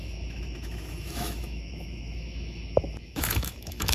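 Plastic zipper freezer bag crinkling as it is handled and opened, starting about three seconds in just after a single click. Before that there is only a faint, steady high-pitched background hum.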